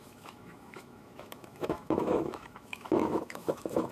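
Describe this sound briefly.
A person chewing the Paqui One Chip, a very spicy tortilla chip.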